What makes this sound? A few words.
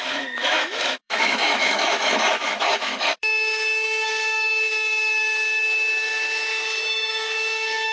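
hand saw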